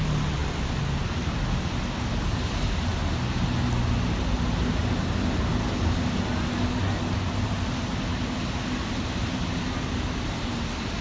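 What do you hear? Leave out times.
Steady hiss of rain and car tyres on a wet multi-lane road, with the low hum of car engines passing below that comes and goes.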